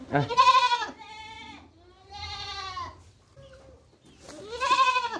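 Domestic goats bleating: three long, wavering bleats, the first and last loudest.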